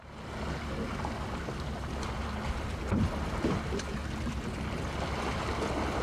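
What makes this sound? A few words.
water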